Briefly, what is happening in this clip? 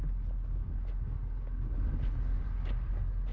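Tractor engine running, heard from inside the cab, with a steady low hum.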